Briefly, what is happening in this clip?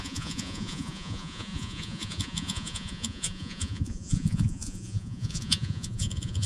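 Electric RC rock crawler on Vitavon Ryft axles crawling over rock: a low drivetrain hum with tyres and links clicking and scraping on stone.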